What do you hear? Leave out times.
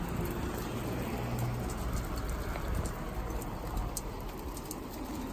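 Small hail and rain pattering on the pavement and road, with many sharp little ticks, over the low hum of passing traffic.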